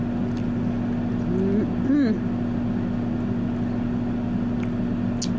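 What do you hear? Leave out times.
Mouth sounds of someone eating a cheesesteak sub: faint wet clicks of chewing and lip-smacking.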